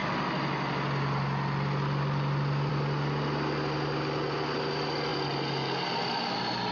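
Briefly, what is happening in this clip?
Heavy-vehicle engine sound, running with its pitch slowly rising and falling.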